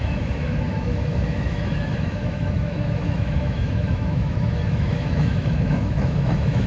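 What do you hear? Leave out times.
A slow freight train of covered hopper cars rolling past: a steady rumble of steel wheels on the rail, with faint squeals above it.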